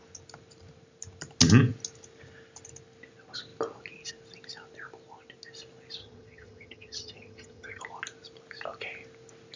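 Computer keyboard typing: a run of light, irregular key clicks, with one louder thump about a second in.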